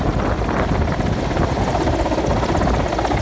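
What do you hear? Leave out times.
Mi-8MTV helicopter's rotors and twin turboshaft engines running steadily as it hovers and flies low overhead with an underslung load on a long sling.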